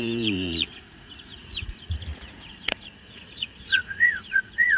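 Chicks peeping: many short, high, falling cheeps repeated throughout, with a single sharp click near the middle. Near the end come a few louder, lower calls that rise and fall.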